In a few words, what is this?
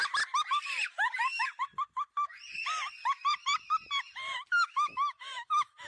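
child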